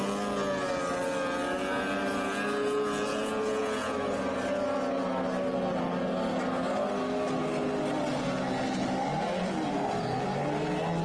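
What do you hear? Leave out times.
15 hp outboard motor on a small racing boat running at high revs.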